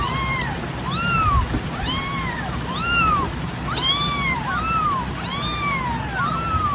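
Young kitten mewing over and over, thin high cries that each rise and fall in pitch, one to two a second.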